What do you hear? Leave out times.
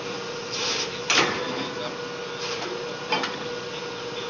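Borewell drilling rig running: a steady mechanical hum under a hissing noise, broken by several sharp metallic clanks and short bursts of hiss.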